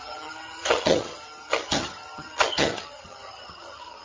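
NERF MEGA Motostryke's battery-powered flywheel motors whining at speed while three shots are fired, each a pair of sharp clacks under a second apart. The whine falls in pitch near the end as the flywheels spin down.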